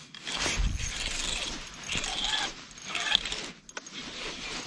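Small spinning reel cranked quickly by hand to bring in a hooked walleye, mixed with scraping and rustling from handling the rod and gear.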